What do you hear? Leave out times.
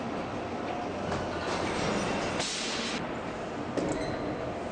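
Replica Boulton & Watt rotative beam engine in motion.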